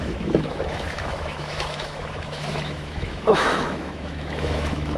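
Water lapping and splashing around a fishing kayak during the fight with a hooked fish, over a steady low hum, with a sudden louder sound about three and a half seconds in.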